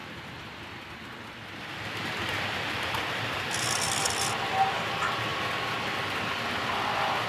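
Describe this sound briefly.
OO gauge model trains running on the layout's track, a steady rattling hiss of wheels on rails.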